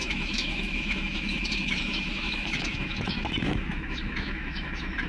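Heavy machinery diesel engines running steadily, with a quick cluster of sharp knocks about three seconds in.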